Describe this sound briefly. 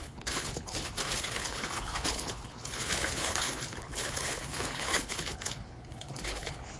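Clear plastic zip-top bags of action figures crinkling and rustling as hands rummage through them in a plastic tote.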